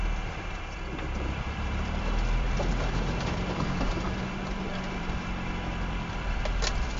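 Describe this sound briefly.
Off-road 4x4 engine running slowly in a low gear, its pitch rising and falling as it crawls along a rutted, muddy track, heard from inside the vehicle. Several sharp knocks come from the vehicle bumping over the ruts.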